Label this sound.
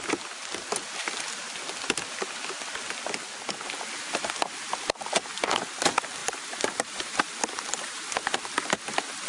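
rain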